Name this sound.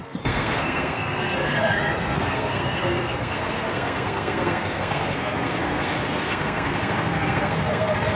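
ambient noise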